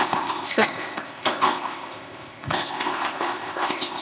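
Tennis ball being hit by rackets and bouncing on an indoor hard court during a rally: a series of sharp pops, each trailing a short echo from the hall.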